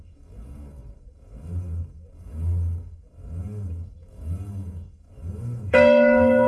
Ath, Belgique - Ostiches bell
The bell of the beautiful Ostiches village. This bell is a poor quality.